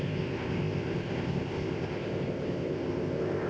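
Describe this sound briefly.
A pack of racing superbikes running at high revs together, many engines overlapping with pitches shifting.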